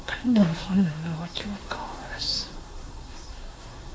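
Soft, whispery woman's voice murmuring briefly about half a second to one and a half seconds in, with a few faint clicks as a nail-polish brush is wiped against the glass bottle neck.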